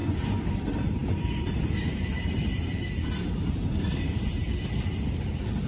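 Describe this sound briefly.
Freight train of boxcars and covered hopper cars rolling past: a steady rumble of steel wheels on rail, with thin high wheel squeals coming and going.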